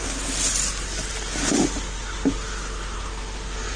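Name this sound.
knock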